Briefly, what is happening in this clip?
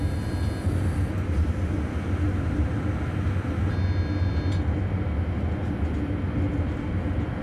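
Electric train running along the line, heard from the driver's cab: a steady low rumble of wheels on rail.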